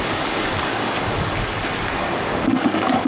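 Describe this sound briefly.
Steady hiss of wind and surf on an open beach.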